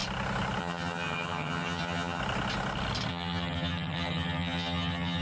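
Tractor engine running steadily with a low, even hum, as the sound of a miniature toy tractor on the move.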